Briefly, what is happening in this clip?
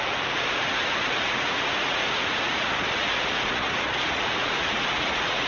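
A 325 cc quad's engine running loud and close.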